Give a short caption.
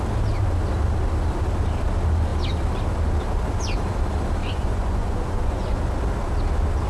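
American crow cawing.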